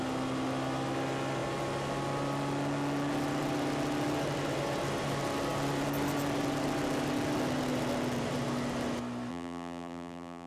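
Racing Ford Anglia's engine heard from inside the cockpit, running hard at high, near-constant revs with a few small dips in pitch. The sound fades away over the last couple of seconds.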